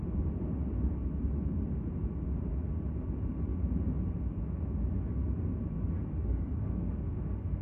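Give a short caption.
Steady low rumble of a moving passenger train heard from inside a carriage, the wheels running on the rails at speed, with a faint steady hum above it.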